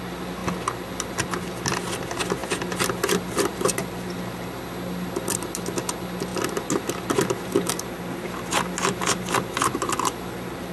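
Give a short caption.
Small precision screwdriver working tiny screws out of the plastic rear plate of a Canon PowerShot SX60 HS lens assembly: faint, irregular light clicks and ticks in clusters, with short pauses between screws.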